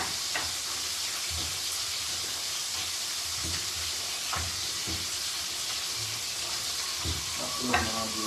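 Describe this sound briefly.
Food frying in hot oil in a pan, a steady sizzle, with occasional knocks of a utensil against the pan.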